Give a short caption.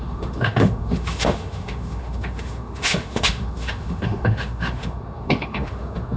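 Irregular knocks and rubbing as the lower unit of a Mercury Force 120 hp outboard is pushed up against its driveshaft housing and worked into place.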